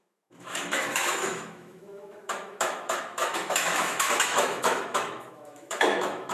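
Steel plastering trowel and putty knife scraping and knocking against wet plaster of Paris on a ceiling: a run of rough scrapes and sharp metal clicks that begins about half a second in.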